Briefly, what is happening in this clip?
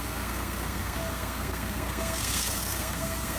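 Water sprinkler truck running, its engine hum under a steady hiss of water spray.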